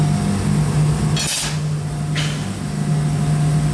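Steady low hum of a running sheet-metal laser cutting machine. Two short metallic clatters come about one and a half seconds in and again just under a second later.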